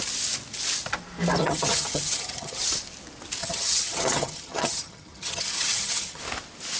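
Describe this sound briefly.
Long-handled broom sweeping dusty brick paving.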